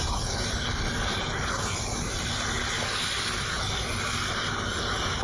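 Macaroni and chicken in sauce sizzling with a steady hiss in a hot frying pan as a wooden spoon mixes it. The hiss cuts off abruptly near the end, followed by a couple of light knocks.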